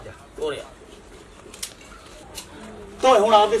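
Spoken dialogue: a short phrase at the start and another near the end, with a quieter pause and a couple of faint clicks between.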